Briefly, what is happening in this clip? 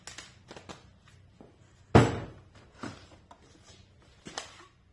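Accessories being handled in a hard plastic tool case: rustling and scraping.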